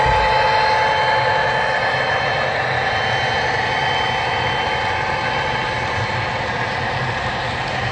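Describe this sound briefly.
Model freight train rolling steadily past on its track.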